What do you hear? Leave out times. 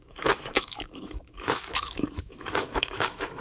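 Close-miked chewing of crisp, juicy kkakdugi radish kimchi.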